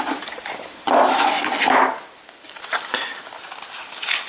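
Game cards and a small wooden cigar box being handled on a table. A sharp knock comes at the start, then about a second of loud rustling, then lighter clicks and rustles as the cards are spread out in the hands.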